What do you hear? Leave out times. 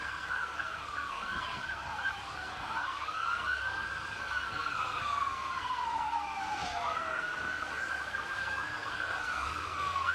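Emergency vehicle sirens.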